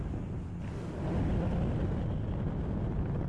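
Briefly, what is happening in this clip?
Heavy wind rush on the microphone from riding at speed on a Honda ADV160 scooter, with the scooter's engine running steadily underneath.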